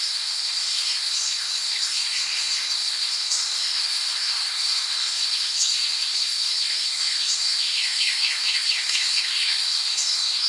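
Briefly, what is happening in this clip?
Natural outdoor ambience: a steady high insect drone runs throughout.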